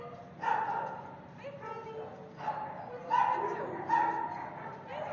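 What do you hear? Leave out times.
Shelter dogs barking, yipping and whining in short, irregular calls that repeat throughout.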